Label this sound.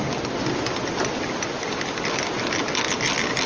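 fly tying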